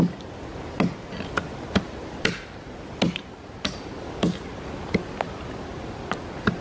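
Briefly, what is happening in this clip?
Meat cleaver chopping lamb on a wooden log.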